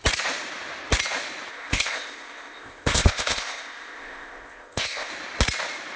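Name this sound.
gunfire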